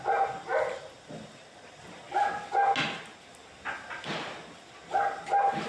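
A dog barking in three short bouts of two or three barks each, a couple of seconds apart. There is a sharp click about halfway through.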